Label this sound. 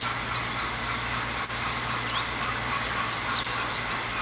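bird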